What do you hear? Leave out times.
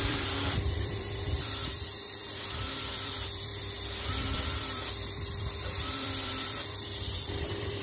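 Gas brazing torch hissing steadily while copper U-bend joints on an air-conditioner evaporator coil are brazed, over a steady low hum.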